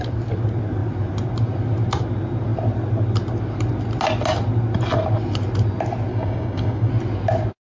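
Thick milkshake poured from a blender jug into a glass: scattered light clicks and taps of jug and glass, with two louder knocks about four seconds in, over a steady low hum. The sound cuts off suddenly near the end.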